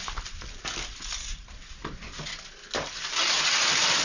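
A bundle of dry branches and twigs rustling and crackling as it is set down on a pile of firewood. A few light snaps come first, and the crackling gets loud about three seconds in.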